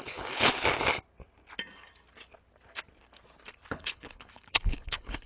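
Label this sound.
slurping noodles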